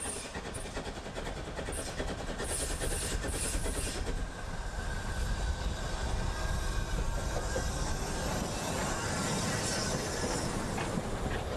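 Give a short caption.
A low rumble.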